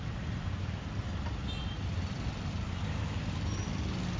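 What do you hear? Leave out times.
Steady low road-traffic rumble, with a few single sharp knocks of a cleaver chopping roast pork on a wooden chopping block.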